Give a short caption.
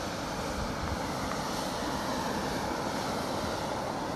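Volcanic fumarole venting steam and gas under pressure, a steady jet-like roar.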